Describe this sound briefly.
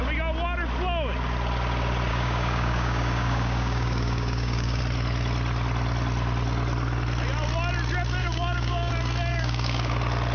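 Irrigation pump engine running steadily at an even speed just after starting, a deep constant hum.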